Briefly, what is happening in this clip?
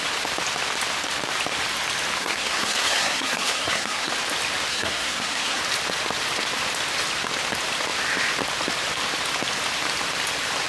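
Rain falling steadily on shallow muddy water, with many small drop impacts.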